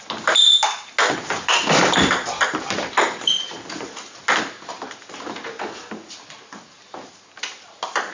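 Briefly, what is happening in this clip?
Table tennis ball clicking back and forth between bats and table in fast rallies.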